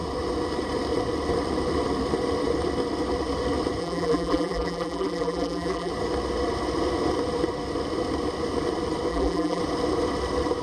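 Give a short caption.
Dragflow submersible agitator dredge pump running underwater while it stirs up and sucks in seabed sediment: a steady mechanical hum and rushing noise with several fixed whining tones.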